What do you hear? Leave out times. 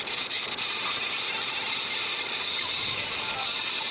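Continuous fast scratching and rubbing of a pencil and a rubber eraser on drawing paper.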